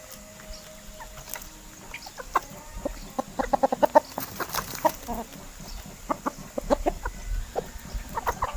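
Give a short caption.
Hens clucking, faint, with scattered short sharp clicks and taps as a caged poksay mandarin (a laughingthrush) pecks at a plastic cup of berries.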